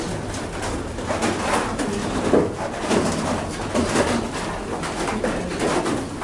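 Pigeons cooing over and over, with rustling handling noise.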